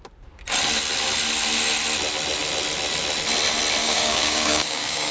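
Cordless drill/driver with a T10 Torx bit running, driving the screws that hold a speaker housing into a Jeep's overhead soundbar. It starts just under half a second in and then whirs steadily, with slight changes in pitch partway through.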